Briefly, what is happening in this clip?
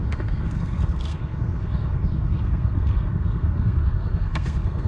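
Small engine of a wooden country boat running steadily under way, a low pulsing rumble, with a few sharp clicks over it.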